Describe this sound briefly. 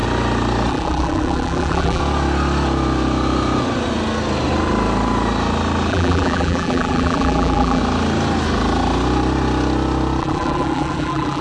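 2019 Yamaha Kodiak 700 EPS ATV's single-cylinder engine running while the quad is ridden along a trail, its pitch rising and falling with the throttle.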